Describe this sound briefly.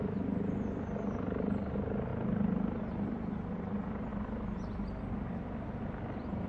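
Leonardo AW139 twin-turboshaft helicopter running at takeoff power as it lifts off the runway and moves forward in a low hover: a steady sound of rotor and turbines that swells a few times.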